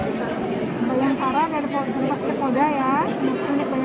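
People talking: indistinct speech throughout, with nothing else standing out.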